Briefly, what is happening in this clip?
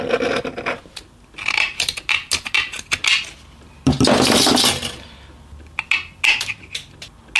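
Thin steel sheet pieces being handled and marked on a rubber mat: stretches of pen-on-metal scratching and scraping broken by light metal clicks and clinks.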